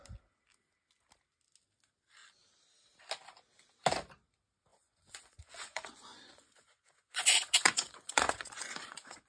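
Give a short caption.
Irregular rustling and scraping noises in a small room.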